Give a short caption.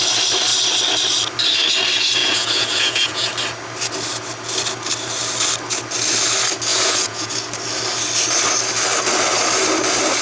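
Sharpened steel vacuum-cleaner extension wand shaving wood spinning on a wood lathe.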